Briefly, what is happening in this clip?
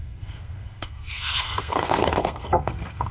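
A page of a hardcover picture book being turned.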